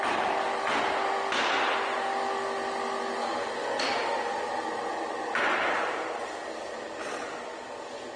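Hammer blows on a wooden boat keel and stem timber, about seven separate strikes at an irregular pace, each ringing out in a reverberant workshop. A steady hum runs under the first few strikes and stops about three and a half seconds in.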